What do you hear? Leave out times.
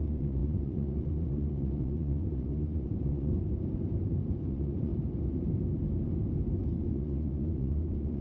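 Airbus A320 jet engines at takeoff power, heard from inside the passenger cabin during the takeoff roll: a steady, loud, low roar.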